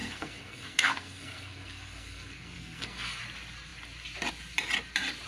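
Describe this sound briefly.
Chicken pieces being stirred in a metal wok, the spatula scraping and clicking against the pan at irregular intervals over a steady sizzle.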